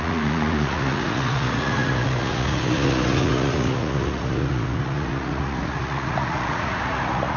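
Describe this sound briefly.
Street traffic.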